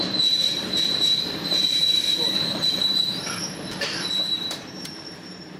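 KiHa 47 diesel railcar's wheels squealing as it runs: a steady high-pitched squeal for about three seconds, then shorter squeals over the low rumble of the running train, with a few sharp clicks near the end as the sound fades.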